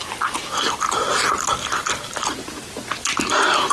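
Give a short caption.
Close-miked chewing and biting of steamed buff (water-buffalo meat) momos dipped in spicy achar, with wet mouth sounds and many sharp clicks.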